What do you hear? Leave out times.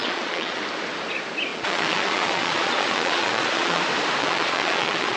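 Countryside ambience: a steady rushing hiss with birds chirping briefly now and then.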